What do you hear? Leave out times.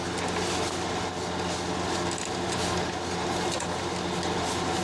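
Screwdriver turning small bolts into the pre-threaded holes of a metal side-stand foot plate, with light scraping and a few faint clicks of metal on metal, over a steady background hum.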